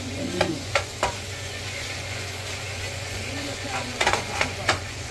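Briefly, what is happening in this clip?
Sliced onions, red bell peppers and tomatoes sizzling in a frying pan as a metal spoon stirs them, knocking against the pan a dozen or so times.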